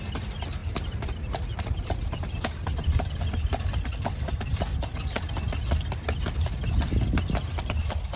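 Shod hooves of a horse pulling a carriage clip-clopping on asphalt, several sharp clops a second, over a steady low rumble.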